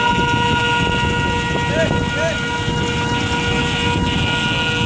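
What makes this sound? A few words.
scooter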